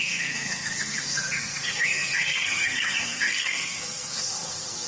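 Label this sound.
bird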